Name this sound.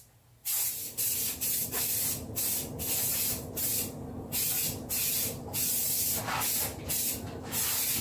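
spray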